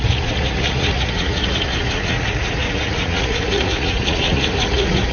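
An engine running steadily at idle, with a fast, even pulsing.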